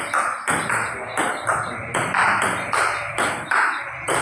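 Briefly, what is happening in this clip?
Table tennis rally.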